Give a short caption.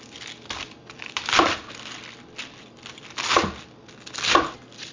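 A chef's knife crunching through a raw cabbage wedge on a wooden cutting board.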